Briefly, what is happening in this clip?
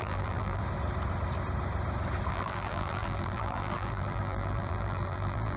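An engine running steadily at idle, an even low hum.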